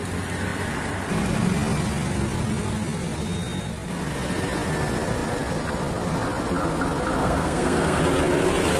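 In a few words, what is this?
road traffic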